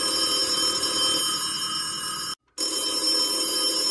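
Old rotary telephone bell ringing in a continuous ring. It breaks off for a moment about two seconds in, starts again, and fades out near the end.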